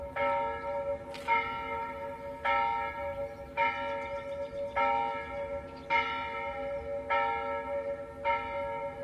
Vrbnik, island Krk, silence in a small port - nobody around
sound of a distant plane, birds, bells ringing (the church is on the right, on the top of a steep rocky hill)